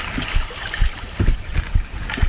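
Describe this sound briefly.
Kayak paddling on a creek: creek water rushing and splashing around the hull and paddle blades.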